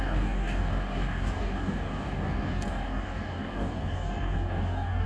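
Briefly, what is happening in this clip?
East Midlands Railway intercity diesel multiple unit running past on the far line: a steady low engine rumble that slowly fades as the train draws away.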